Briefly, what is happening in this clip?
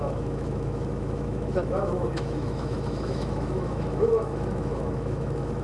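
Car engine idling, a steady low hum heard from inside the car's cabin, with a man's voice faintly on top.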